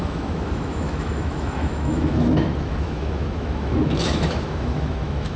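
Steady low background rumble with a few short hissy swells, about two and three and a half seconds in; no speech.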